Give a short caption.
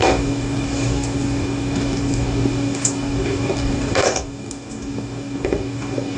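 Steel tweezers and small metal parts clicking and tapping against the Rolleiflex camera's metal body while the film-advance parts are fitted.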